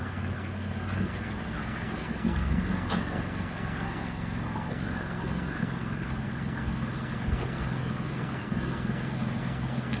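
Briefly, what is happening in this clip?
2020 Argo Frontier 6x6 amphibious ATV's engine running steadily as it drives over grass.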